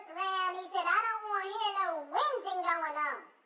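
A man talking in a high-pitched voice, almost without pause, with the pitch sliding up and down; the recogniser catches none of the words.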